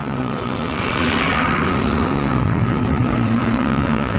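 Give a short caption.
Highway traffic going by: engine and tyre noise from passing trucks and cars.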